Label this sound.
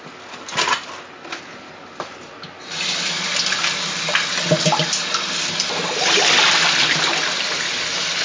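kitchen faucet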